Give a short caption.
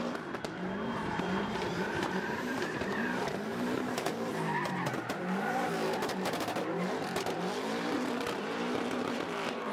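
Subaru WRX STI drift car with its engine revving hard.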